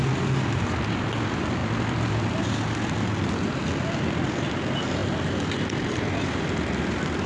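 Steady outdoor background noise: a low rumble with a hiss over it, like distant traffic and wind. A single sharp click comes about five and a half seconds in.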